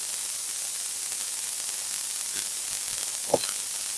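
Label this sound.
mouse click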